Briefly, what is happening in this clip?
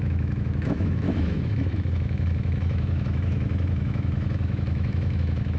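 Ducati Panigale V4's V4 engine running through an Akrapovic GP exhaust at low city speed.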